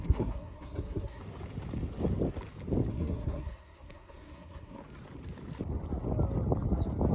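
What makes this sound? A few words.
wind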